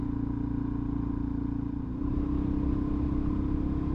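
Suzuki DR-Z400 supermoto's single-cylinder four-stroke engine running steadily on the move, under wind rumble on the microphone. About two seconds in, the low rumble gets rougher and a little louder.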